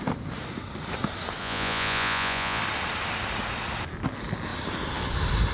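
Air rushing out of an Intex Explorer two-person inflatable kayak as it is knelt on and pressed flat to deflate it. The rush swells loudest in the middle, with a few light knocks and crinkles from the vinyl hull being handled.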